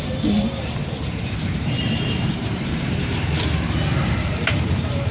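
Low rumble of a handheld phone microphone being moved through a garden, with a couple of sharp clicks near the end and faint outdoor background.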